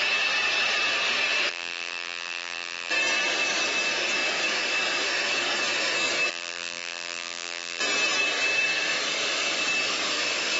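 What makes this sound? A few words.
leaf blower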